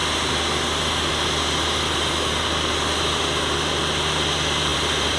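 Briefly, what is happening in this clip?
Heavy diesel engine of earthmoving machinery running steadily, a constant low drone with no breaks.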